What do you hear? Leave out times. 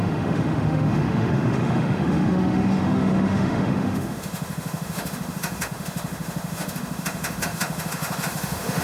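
Small motorcycle engine running as it rides along a street.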